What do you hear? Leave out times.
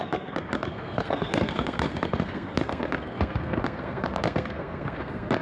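Aerial fireworks going off in a continuous barrage.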